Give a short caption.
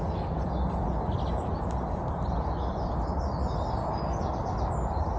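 Small birds chirping and singing outdoors.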